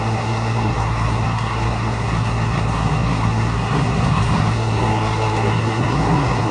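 Diesel tractor engine running steadily under load while it pulls a 9-foot PDC super seeder, with the seeder's rotor churning the soil during sowing. It is a constant low drone.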